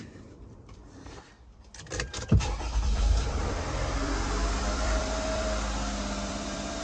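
2008 Lexus RX350's 3.5-litre V6 cranked by the starter and catching about two seconds in, revving up briefly and then settling into a steady idle on freshly installed spark plugs.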